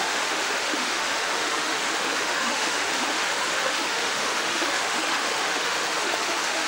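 Steady, even rush of running water from a glacial meltwater stream, with no single splash or knock standing out.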